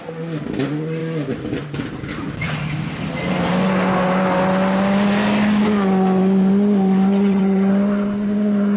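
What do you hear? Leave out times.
Škoda Fabia Rally2 cars' 1.6-litre turbocharged four-cylinder engines at high revs on a gravel stage. The first car's revs rise and fall through gear changes.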